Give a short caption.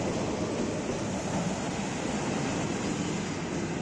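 ED2T electric commuter train (elektrichka) running past at close range, its wheels rumbling on the rails.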